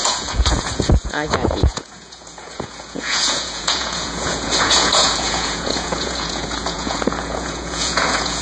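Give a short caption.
Puppies about six weeks old scrambling and nursing on their mother dog, with newspaper crinkling, paws scuffling and occasional small squeaks.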